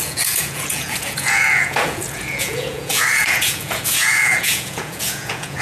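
A bird gives four short, harsh calls about a second apart. Under them are faint clicks and taps from a large knife cutting into a big fish on a tiled table.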